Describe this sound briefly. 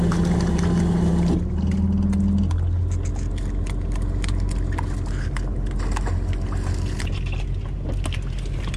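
Fishing boat's engine-driven net winch running steadily as the net is hauled aboard, its pitch sagging a little under the load.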